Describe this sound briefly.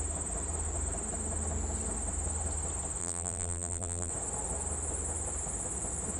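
A steady, high-pitched insect chorus, an unbroken shrill drone that holds at one pitch.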